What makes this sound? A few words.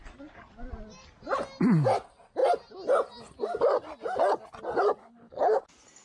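dog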